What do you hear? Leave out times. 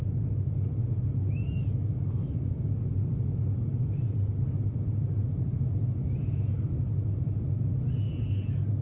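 Steady, loud low rumble of engine and airflow noise inside the cabin of an Airbus A350-900 in flight, heard from a window seat beside the wing.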